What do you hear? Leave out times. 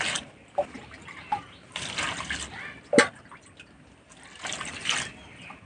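Spinach leaves being washed by hand in a metal bowl: water poured over them and dribbling back, with short irregular splashes as the leaves are swished and lifted through the water.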